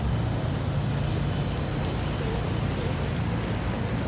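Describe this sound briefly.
Steady outdoor background rumble with a low hum and an even hiss, and no distinct events.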